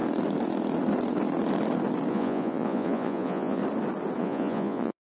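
Motorcycle riding along at speed: a steady mix of engine and wind-and-road noise, cutting off abruptly about five seconds in.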